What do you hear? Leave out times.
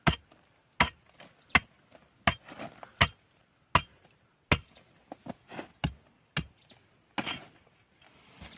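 A long-handled digging tool striking into the hardened clay wall of an earthen charcoal kiln, chipping it open.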